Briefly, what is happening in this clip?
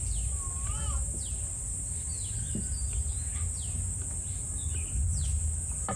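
A steady high-pitched insect drone, like crickets or cicadas, with birds chirping over it. Now and then there is a light click or knock.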